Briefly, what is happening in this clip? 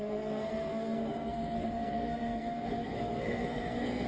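Race-prepared Ford Cortina's engine at full throttle, heard inside the stripped cabin, its pitch climbing steadily through the revs.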